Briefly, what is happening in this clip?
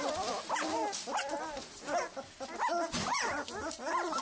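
A litter of 15-day-old Northern Inuit wolfdog puppies whimpering, squeaking and yipping almost without a break, many short high calls overlapping, with a few louder sharp sounds in between.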